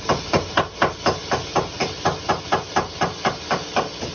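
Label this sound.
hatchet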